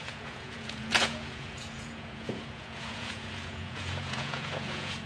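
Plastic packaging being handled and rustled, with one sharp crinkle a little over half a second in and a smaller one about halfway through, over a steady low hum.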